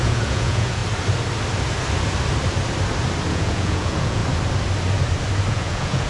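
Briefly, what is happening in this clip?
Steady rush of falling water from a large indoor waterfall, Jewel Changi Airport's Rain Vortex, heard as an even noise heavy in the low end.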